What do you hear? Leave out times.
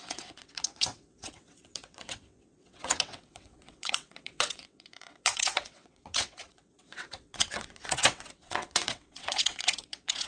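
Thin clear plastic bags crinkling and rustling as they are handled and pulled open, mixed with irregular small clicks and taps of hard plastic action-figure parts.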